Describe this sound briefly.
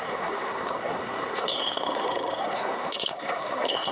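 Irregular metallic clinks, knocks and scrapes with brief ringing notes, from hand and tool work at the drain plug of a mini digger's engine sump, over a faint steady hiss.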